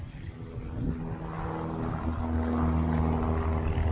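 A light aircraft's piston engine and propeller running nearby, with a steady pitch and getting louder from about a second in.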